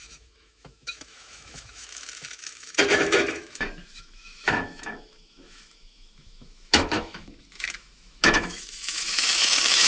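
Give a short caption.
Utensils clinking and scraping as pancake batter is stirred in a bowl.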